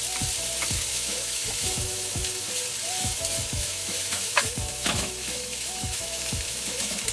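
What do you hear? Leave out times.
Fried rice sizzling in a hot frying pan while a spatula stirs and tosses it. The spatula knocks and scrapes against the pan many times, a few knocks louder than the rest.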